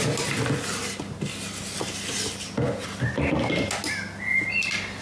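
A spoon scraping sticky honey-and-oat flapjack mixture out of a mixing bowl and into a paper-lined baking tin, with scattered light knocks and scrapes that cluster about three seconds in.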